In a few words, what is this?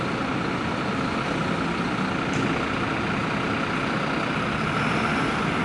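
fire engine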